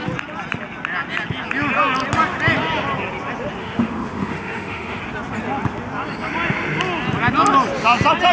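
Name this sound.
voices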